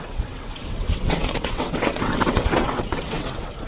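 Mountain bike riding down a wet, muddy trail: tyres running through mud and water, with frequent rattles and knocks from the bike over rough ground.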